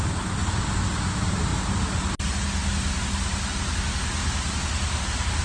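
A steady low mechanical hum with an even hiss over it, cutting out for an instant about two seconds in.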